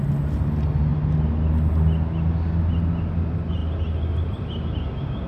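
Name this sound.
diesel locomotive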